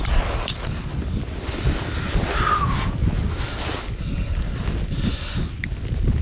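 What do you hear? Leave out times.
Wind buffeting the microphone.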